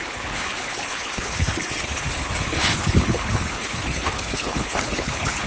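Small mountain stream running over rocks, a steady rush of water, with a few faint footsteps on rock.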